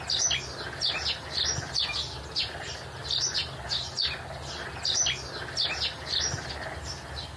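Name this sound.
bird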